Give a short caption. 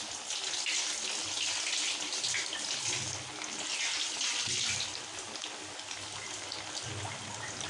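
Chicken 65 pieces, marinated in masala and gram flour, deep-frying in hot oil: a steady sizzle full of small crackles.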